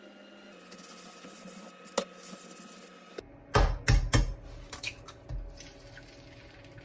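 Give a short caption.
Eggs cracked and dropped into a nonstick frying pan.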